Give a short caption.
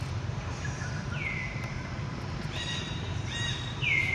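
Several birds calling over and over, each call a quick downward-sliding note that levels off, the calls overlapping one another above a steady low background hum.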